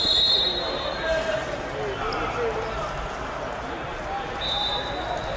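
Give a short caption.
Busy wrestling-tournament hall ambience: many overlapping voices and shouts echoing in a large hall.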